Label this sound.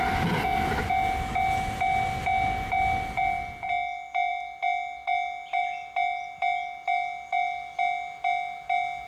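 level crossing alarm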